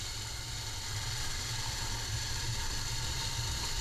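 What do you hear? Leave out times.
Motorcycle engine running steadily at low road speed, under a heavy low rumble of wind buffeting the microphone.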